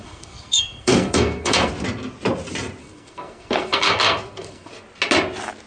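Sheet-metal smoker's doors being shut and latched with a wooden bar slid through a metal bracket: a run of sharp metallic bangs and knocks, about eight of them, the first starting about half a second in, the last about five seconds in.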